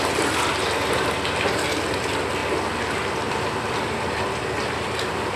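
Arvi (taro root) curry sizzling in a nonstick pot as it is stirred with a spatula: a steady hiss with a few small pops.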